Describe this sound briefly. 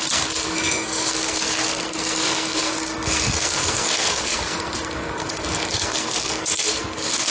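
Clear plastic wrapping crinkling and rustling as it is peeled open off a folded fabric rack cover, with scattered small clicks and taps. A faint steady hum runs underneath.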